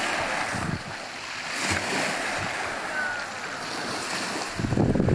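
Sea surf washing on a pebble beach, with wind rumbling on the microphone, loudest about four and a half seconds in.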